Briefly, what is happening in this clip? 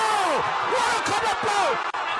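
Boxing crowd shouting and cheering, with many voices yelling at once in falling calls.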